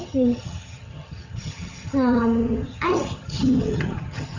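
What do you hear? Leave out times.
A child's voice speaking in short bits.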